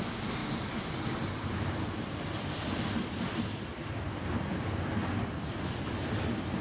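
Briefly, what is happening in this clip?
Container freight train's wagons passing at speed: a steady, loud rumble with repeated clatter of wheels over rail joints.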